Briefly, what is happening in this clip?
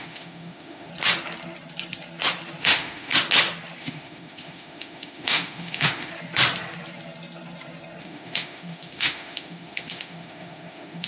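Wood fire crackling in a stove: irregular sharp pops and snaps, a few loud ones among many faint ones, over a steady low hum.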